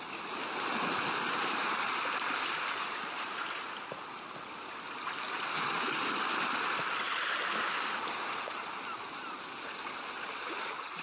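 Ocean surf: two waves break about five seconds apart, each a swell of rushing hiss that slowly dies away. It cuts off suddenly at the end.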